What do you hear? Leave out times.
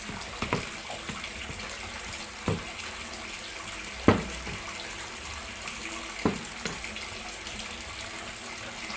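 Stone pestle mashing tofu in a plastic bowl: a few sharp knocks of the pestle against the bowl.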